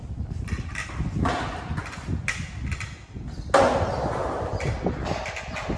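Kick scooter's small wheels rolling over concrete, with scattered sharp clacks and knocks. It turns louder and rougher about three and a half seconds in.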